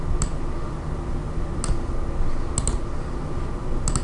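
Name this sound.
computer mouse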